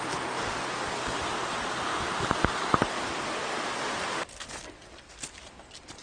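Steady rushing of a stream, with a few short knocks about two to two and a half seconds in. It cuts off suddenly about four seconds in to faint footsteps crunching through dry fallen leaves.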